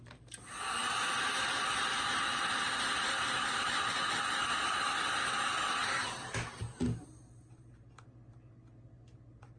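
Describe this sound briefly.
Genesis GHG1500A heat gun blowing a steady rush of air while heating vinyl magazine wrap.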